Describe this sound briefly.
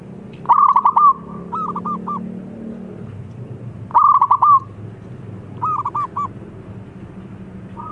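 Zebra dove cooing.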